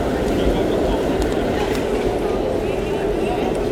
On a tight curve, two tramways circulate into the Groenplaats station.
Antwerpen, Belgium, 4 August